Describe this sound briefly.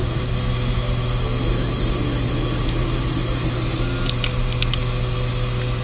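Steady low machine hum.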